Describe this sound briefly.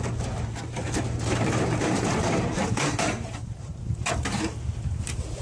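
Steel expanded-metal cooking grate being lifted and dragged across a metal fire ring.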